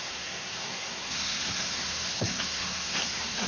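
Spiral-cut raw potatoes on wooden skewers deep-frying in hot oil, a steady sizzle that grows louder and brighter about a second in. A few sharp clicks come in the second half.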